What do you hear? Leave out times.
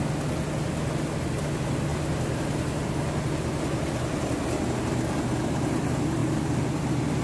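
Rice mill machinery running steadily while milling paddy into rice: a loud, continuous machine hum.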